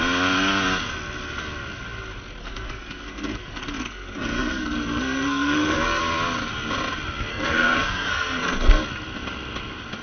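Dirt bike engine on a motocross track, revving up in several rising pulls that break off and climb again, with a sharp thump about eight and a half seconds in.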